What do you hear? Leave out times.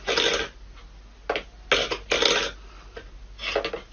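Stainless steel pet bowl pawed by a cat and scraped and knocked across a wooden floor, in a series of short, irregular scrapes and clanks.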